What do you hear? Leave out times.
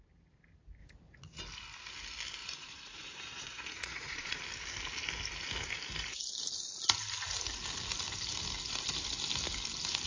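Zucchini and carrot fritter batter sizzling steadily as it fries in oil in a nonstick pan.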